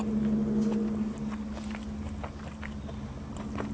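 A steady low mechanical hum, like a motor running, throughout. A few faint soft clicks of fingers handling food sit on top of it.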